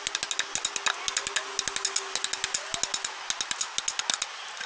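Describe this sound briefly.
Hatchet chopping into a birch pole.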